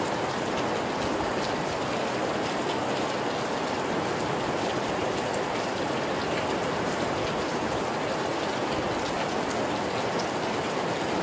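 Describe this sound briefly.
Rain falling steadily: an even hiss with scattered ticks of individual drops.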